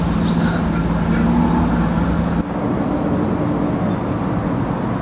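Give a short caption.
Outdoor ambience: a steady low hum with scattered short, faint bird chirps.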